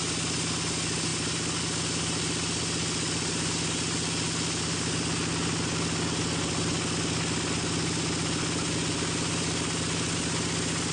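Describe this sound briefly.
Sawmill band saw running steadily while its blade rips lengthwise through a log: a constant machine hum under the hiss of the cut.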